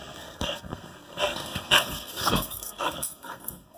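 Excited dog panting and snuffling in short breathy bursts during a greeting.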